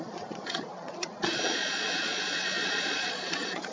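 Camera's power-zoom motor whirring steadily for about two and a half seconds as the lens zooms out, starting and stopping abruptly, with a sharp click just before it starts.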